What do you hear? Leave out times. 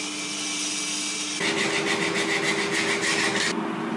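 Belt sander running with a steady hiss as a wooden spatula is sanded on it.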